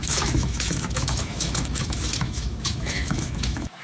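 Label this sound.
cat paws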